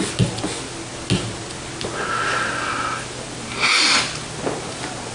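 Trading cards handled on a playmat: a few light taps and clicks in the first second and a half, then a short, loud rush of noise about four seconds in.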